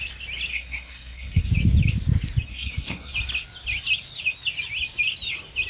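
A brood of Gigante Negro chicks peeping continuously, many short high cheeps overlapping in quick succession. A brief low rumble comes about one and a half seconds in.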